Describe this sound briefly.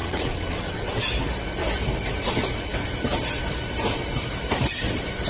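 Indian Railways express train passing close by: a steady rumble of coaches rolling on the rails, with wheel clicks over the rail joints in the later part.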